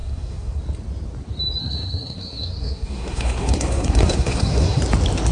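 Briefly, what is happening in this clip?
Light rain falling on a forest puddle and leaf litter.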